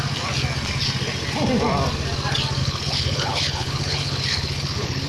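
A motorcycle engine running steadily close by, with even rapid low pulses, and people's voices breaking in briefly about a second in.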